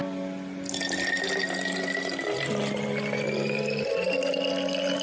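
Water poured from a plastic water bottle into a reusable drinking bottle, starting about half a second in, with the pitch of the filling rising steadily as the bottle fills.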